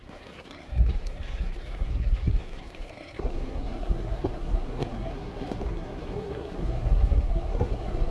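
Wind gusting over the microphone with a low rumble, footsteps on a stony track, and, from about three and a half seconds in, the steady rush of running water.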